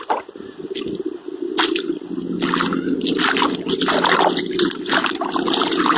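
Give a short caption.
Shallow muddy river water trickling and sloshing.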